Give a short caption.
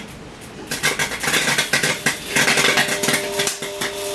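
High-voltage arcing from a microwave oven transformer driven through a plasma TV panel.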